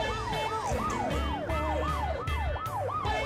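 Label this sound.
police siren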